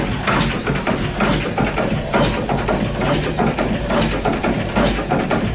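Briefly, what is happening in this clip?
Steam winch engine running steadily.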